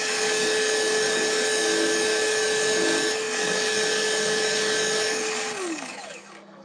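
Pillar drill running with a steady whine, spinning an oak bottle opener on a bolt-and-plate jig for sanding. Near the end the motor is switched off and the whine falls in pitch as the chuck spins down.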